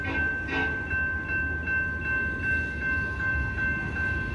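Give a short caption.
Freight locomotive air horn sounding from the passed lead units.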